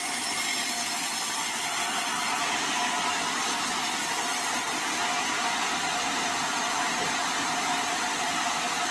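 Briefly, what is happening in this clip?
Vertical log band saw cutting lengthwise through a sonokeling (Indian rosewood) log into planks: a steady, even sawing noise.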